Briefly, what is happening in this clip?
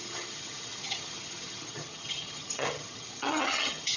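Stainless steel pan lid clinking and rattling against the rim of a frying pan as it is set in place.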